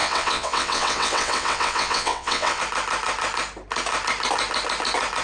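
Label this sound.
gel blaster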